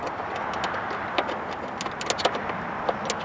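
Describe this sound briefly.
Small, irregular metal clicks and taps as strut-mount hardware is threaded in by hand on a Jeep Wrangler JL's hood, over a steady background hiss.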